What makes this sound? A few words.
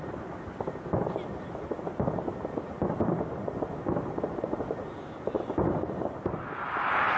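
fireworks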